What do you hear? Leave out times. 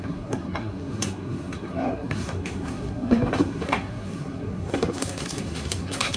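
Scattered light clicks and knocks of a screwdriver and screw against the hard plastic body of a Kärcher K4 pressure washer as a screw is driven in and the next one picked up, over a low steady hum.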